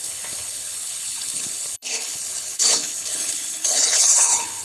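Soya chunks sizzling in hot mustard oil in an iron kadai. From about three seconds in, a metal spatula stirs them, scraping and clattering against the pan over a louder sizzle.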